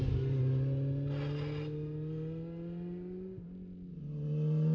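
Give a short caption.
Sport motorcycles riding through hairpin bends one after another, each engine's pitch rising under acceleration and falling as it slows, with a few sudden pitch drops.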